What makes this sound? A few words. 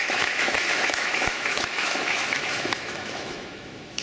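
applause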